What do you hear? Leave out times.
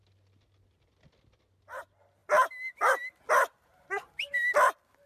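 Working sheepdog barking at sheep in a narrow race, a quick run of about ten loud, sharp barks: the dog is forcing the sheep forward.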